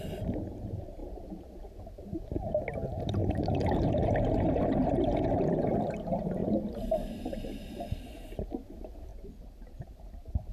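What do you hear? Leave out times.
Scuba diver breathing through a regulator underwater: a short hiss on each inhalation.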